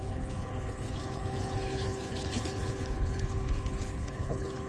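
Boat motor running steadily: a low rumble with a constant hum, with a faint knock or two.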